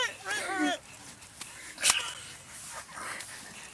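High-pitched squealing laughter in short rising-and-falling bursts through the first second, then soft rustling with a single sharp knock about two seconds in.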